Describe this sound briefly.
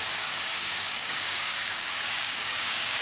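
Boiled spaghetti sizzling in hot garlic oil in a stainless steel frying pan.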